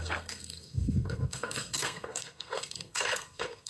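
Key being turned in the lock cylinder of a Volkswagen Saveiro G6 tailgate handle assembly to test the mechanism: a soft knock about a second in, then a run of small sharp clicks as the cylinder, cam and spring-loaded parts move.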